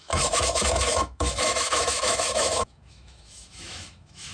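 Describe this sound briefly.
Intermittent hand scraping and rubbing with light clicks and knocks, as in workshop work on metal parts.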